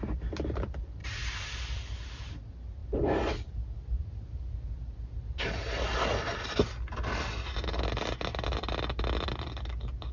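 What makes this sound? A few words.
paper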